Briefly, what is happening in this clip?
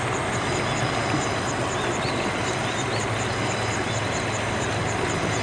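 KiHa 120 diesel railcar passing at restricted speed.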